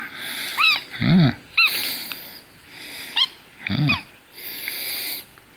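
Young kitten giving about five short, high mews, with two brief low hums in between.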